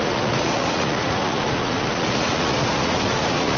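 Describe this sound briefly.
Rotogravure printing machine for plastic film running: a loud, steady, even rushing noise with faint steady high whines in it.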